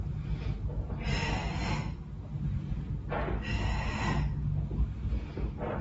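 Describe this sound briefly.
A woman breathing audibly but faintly.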